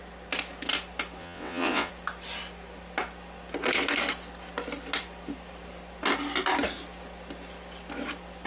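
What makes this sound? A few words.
plastic packaging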